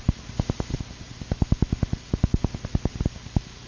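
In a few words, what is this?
aircraft intercom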